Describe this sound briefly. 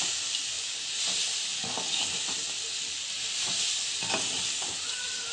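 Fried baby corn, onion and capsicum sizzling in a hot kadai while a spoon stirs and tosses them. There is a steady hiss, with occasional scrapes and knocks of the spoon against the pan.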